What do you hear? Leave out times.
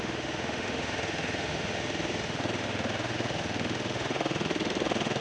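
Tiltrotor aircraft rotor and engine noise with a fast pulsing beat.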